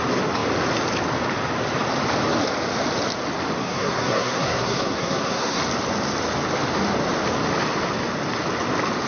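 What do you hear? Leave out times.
Steady wind noise on the microphone over choppy water splashing and lapping.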